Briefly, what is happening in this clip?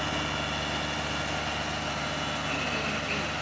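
Heavy truck engine running steadily.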